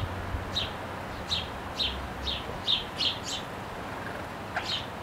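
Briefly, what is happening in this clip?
Garden birds chirping.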